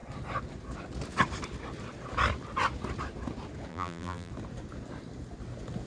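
Two dogs panting as they play-wrestle, with a few short, louder sounds about one and a half and two and a half seconds in.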